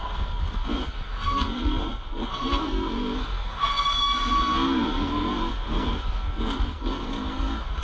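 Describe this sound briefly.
Off-road racing motorcycle engines revving up and down over and over as the bikes ride the course, pitch rising and falling with each throttle blip and gear change.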